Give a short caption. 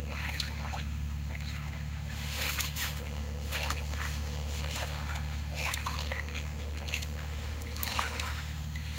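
Small waves lapping and trickling at the lakeshore in irregular little splashes, over a steady low hum.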